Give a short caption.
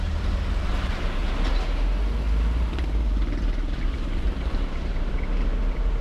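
Steady low rumble of a road vehicle on the move.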